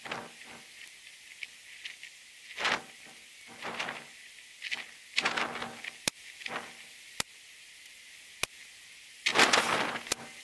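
Gusty wind buffeting the microphone in irregular rushes, the strongest near the end, with three sharp clicks about a second apart in the middle.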